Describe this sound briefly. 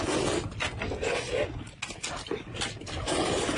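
Loud slurping of long sweet-potato-starch noodles in hot and sour broth.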